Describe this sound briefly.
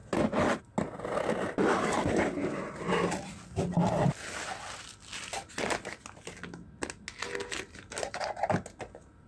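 Cardboard box and packaging being opened by hand: rustling of box flaps with tearing and crinkling of the wrapping around the display board.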